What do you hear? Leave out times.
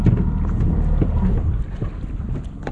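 Low rumble around a small fishing boat on open water, with scattered sharp knocks and water splashes against the hull.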